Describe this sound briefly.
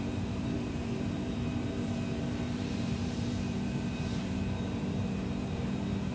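Felder Format4 Profit H08 CNC router running with its gantry traversing: a steady machine drone carrying several constant hum tones.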